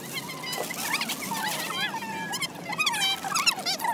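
Small birds chirping and trilling, many short quick calls overlapping, busiest near the end.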